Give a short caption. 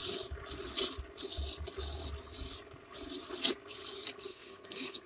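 Homemade coconut grater driven by a salvaged washing-machine motor: a steady motor hum under a long run of rasping scrapes as a coconut half is pressed against the spinning grating disc.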